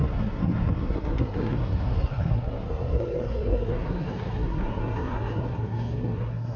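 Electric go-kart on track: a steady rolling rumble with the electric motor's whine, which slides down in pitch about two and a half seconds in as the kart slows.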